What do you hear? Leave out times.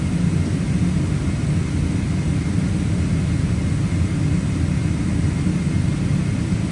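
Cabin noise of a Boeing 777-300ER taxiing: a steady low rumble with its GE90-115B engines at taxi idle, and a faint steady high whine.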